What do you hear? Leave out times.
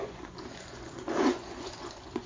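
Keys being tucked into the front pocket of a gold Coach Poppy purse.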